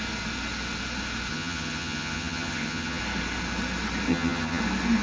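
Steady electrical hum and hiss from an old analog video recording, with no speech. A couple of faint short sounds come about four and five seconds in.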